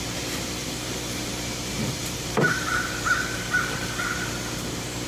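A knife cutting through a hoagie roll on a plastic cutting board, quietly, with one sharp tap about two and a half seconds in. A faint steady high tone follows for about two seconds.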